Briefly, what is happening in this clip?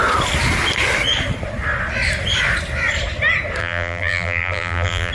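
Birds calling faintly, many short chirps and calls from several birds.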